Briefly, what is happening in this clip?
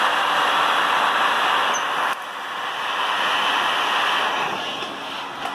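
Black & Decker heat gun blowing a steady hiss of hot air onto a gearbox bearing held in a press. The bearing is being heated to expand and free it, rather than knocked out, which risks cracking the bearing race.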